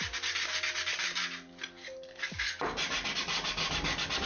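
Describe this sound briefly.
Hand sanding a small plywood bulkhead plate with sandpaper.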